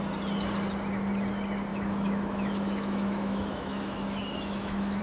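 Wind blowing steadily, with a constant low hum underneath and small birds chirping, several short calls a second.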